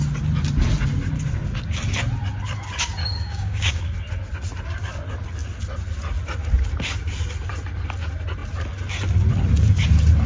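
German shepherd and Doberman puppies play-fighting: panting and scuffling, with short clicks of claws and paws on the tiles. It grows louder in the last second or so.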